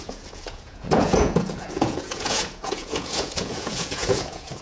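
Cardboard boxes being slid and handled, with flaps scraping and rustling and small knocks as parts are moved about inside; the handling starts about a second in.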